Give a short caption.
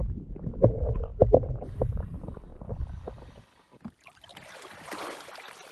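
Muffled underwater rumble and bubbling picked up by a diver's camera, with a few sharp knocks.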